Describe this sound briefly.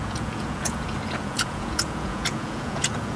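A person chewing a mouthful of loaded fries with steak, with scattered small wet mouth clicks.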